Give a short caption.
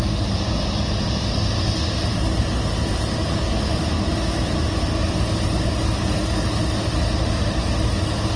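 Gleaner combine harvesting soybeans: a steady drone of its diesel engine and threshing machinery.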